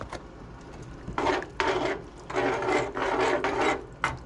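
Plastic spoon scraping the bottom of a cast-iron skillet in repeated strokes, stirring vegetable stock into a mushroom roux gravy. The strokes start about a second in.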